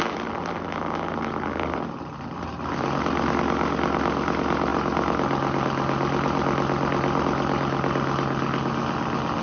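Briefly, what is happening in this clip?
Cammed pickup-truck engine cold-started through an exhaust with no muffler, no resonator and one catalytic converter removed.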